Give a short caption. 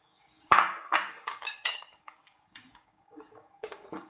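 Kitchenware clinking.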